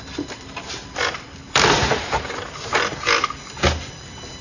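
Plastic engine top cover of an Audi 2.0 TDI being pulled up off its mounts by hand: a sharp, loud clunk a little under two seconds in, plastic rubbing and scraping, and a second knock near the end.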